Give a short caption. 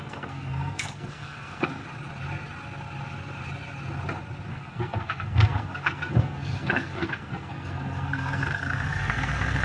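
JCB 3DX backhoe loader's diesel engine running steadily as the machine works, with scattered clanks and knocks from the bucket and soil.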